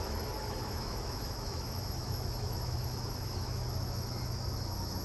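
Insects chirring steadily outside in an even, high-pitched chorus, over a low rumble.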